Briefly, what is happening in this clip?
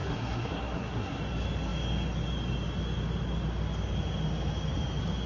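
CTA L 5000-series rapid-transit train pulling into a platform and slowing to a stop: a steady rumble of wheels and motors.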